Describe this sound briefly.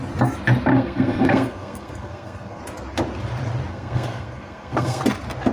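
Wooden rolling pin knocking and rolling on a flat worktop as a stuffed potato paratha is rolled out.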